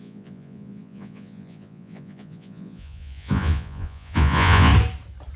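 Handling noise of welding gear: two short rustling, knocking bursts about three and four seconds in, the second louder, over a faint low hum.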